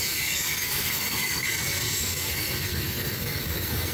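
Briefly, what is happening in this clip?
Loaded coal hopper cars of a long freight train rolling past, their steel wheels rumbling steadily on the rails.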